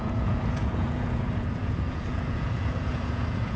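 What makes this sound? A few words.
semi truck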